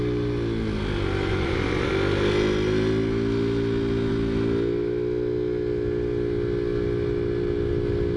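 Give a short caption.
Taotao Zummer scooter's small four-stroke engine, ridden with wind noise.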